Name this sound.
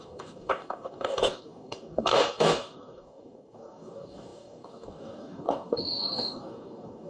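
coffee maker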